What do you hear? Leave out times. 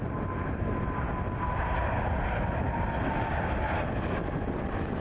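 Boeing 777-300ER's GE90 turbofans at take-off thrust as the jet rotates and lifts off.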